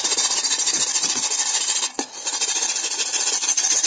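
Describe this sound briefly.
An orange sanding sponge scrubbed quickly back and forth over the painted steel shell of an M40/M42 helmet, wearing the fresh paint to age it.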